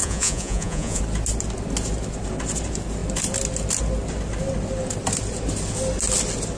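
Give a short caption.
Crepe paper crinkling and rustling as it is wound tightly around a thin wooden stick, in faint, scattered crackles.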